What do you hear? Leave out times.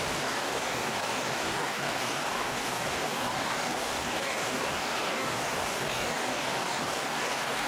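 A running river: water flowing with a steady, unbroken rush and babble.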